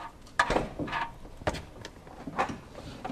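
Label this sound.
oil drain plug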